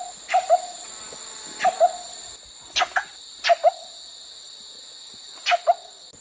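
High-pitched insect buzz, dropping in level about two and a half seconds in and rising again near the end. Over it, short sharp animal calls repeat, mostly in quick pairs, about once a second with a few longer gaps.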